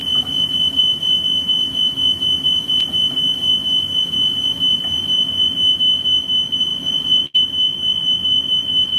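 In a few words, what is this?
smoke alarm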